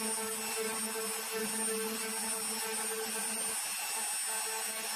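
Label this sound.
CNC router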